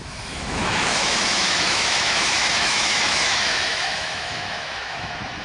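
A Hitachi Class 802 high-speed multiple unit passing at speed: a rush of wheel and air noise comes in suddenly about a second in, stays loud for about three seconds, then fades as the train draws away.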